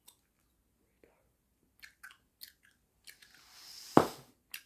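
Bubble gum being chewed with a few soft wet clicks, then air blown into a large gum bubble that bursts with a sharp pop about four seconds in. A second sharp snap of gum follows near the end.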